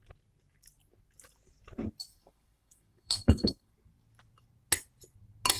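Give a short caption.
Close-up eating sounds: a person chewing soup, with many short, irregular clicks as a metal spoon scrapes and clinks against a glass bowl of borscht.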